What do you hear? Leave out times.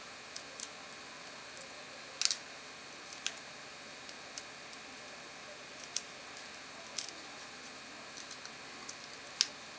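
Lock pick and tension tool working in the cross-shaped keyway of a 30 mm cruciform-key padlock: small sharp metal clicks and ticks at irregular intervals, about fifteen in all, over a steady faint hiss.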